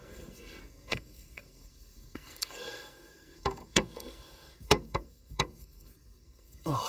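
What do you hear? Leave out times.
Irregular clicks and knocks of hard plastic car interior trim being worked with a pry tool while push-in plastic rivets are removed from the rear deck panel.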